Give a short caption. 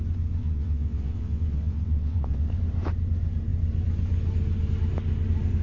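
Off-road 4x4 engine running steadily at low revs with a deep, even rumble.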